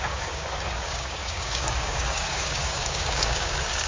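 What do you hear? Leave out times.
Steady rain falling over a deep low rumble.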